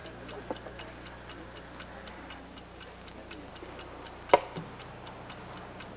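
Chess clock ticking steadily, about four ticks a second, with one sharp click about four and a half seconds in.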